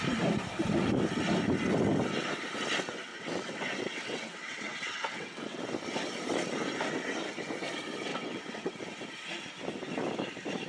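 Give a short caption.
Steam locomotive hissing heavily as it pulls a train of coaches past, with repeated beats of exhaust and wheels on the rails.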